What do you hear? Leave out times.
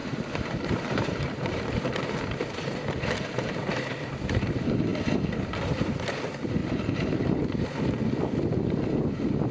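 Wooden dog sled gliding over a snow trail behind a Samoyed team: a steady rushing and scraping of the sled over the snow, with wind buffeting the microphone.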